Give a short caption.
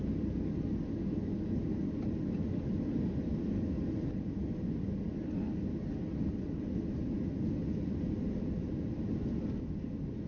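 Steady low rumble inside the cabin of a Boeing 737-700 taxiing, its CFM56-7B engines running at idle thrust.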